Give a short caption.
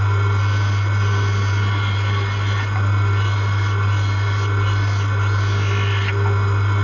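Hand edger's motor running with a steady hum while a plastic (fiber) bifocal lens is held against its spinning grinding wheel, the lens edge grinding with a rasping sound as it is shaped to fit a metal full frame.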